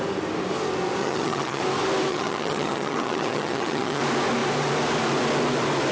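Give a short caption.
A pack of IMCA Northern Sportmod dirt-track race cars running at racing speed, their V8 engines blending into one steady sound.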